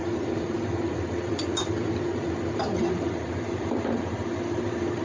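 A few light clinks and knocks of a metal pan or utensil on a gas stove, three short ones about a second apart, the last the loudest, over a steady background hum.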